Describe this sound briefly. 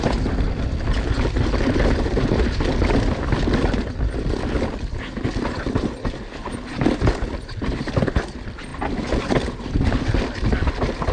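Mountain bike riding down a bike-park trail: a steady rush of wind on the microphone with the bike rattling and knocking over bumps and landings.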